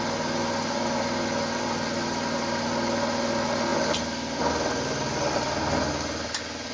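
Milling machine running with the end mill cutting a slot in a metal connecting-rod blank under the table power feed: a steady mechanical hum of motor and cutting. The hum's low tones shift a little over halfway through, and there are a couple of faint clicks.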